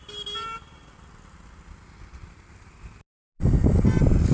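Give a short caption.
Vehicle horns sounding on a hill road.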